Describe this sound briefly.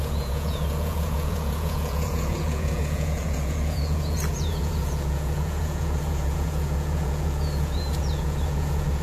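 Kobelco Yutani YS-750-2 excavator's diesel engine idling steadily, with birds chirping briefly several times.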